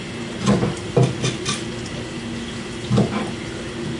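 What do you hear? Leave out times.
Kitchen knife chopping through gizzard shad onto a plastic cutting board, cutting off the heads.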